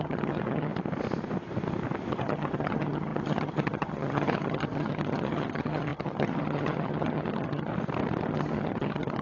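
Steady wind buffeting the microphone of a camera on a moving bicycle, a continuous rushing noise.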